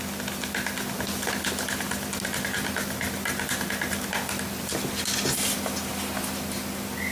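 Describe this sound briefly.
Small screwdriver driving screws into a laptop hard drive's metal caddy: scattered light clicks and ticks of metal on metal, with a couple of stretches of faint scraping as screws are turned in.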